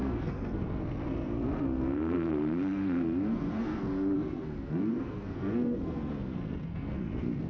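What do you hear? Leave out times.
Motocross dirt bike engine being ridden hard around a track, its pitch rising and falling over and over as the throttle is opened and closed through jumps and corners.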